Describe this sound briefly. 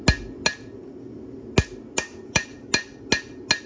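A steady low roar.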